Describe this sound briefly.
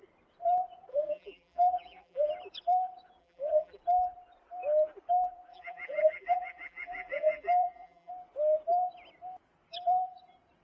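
Greater painted-snipe calling.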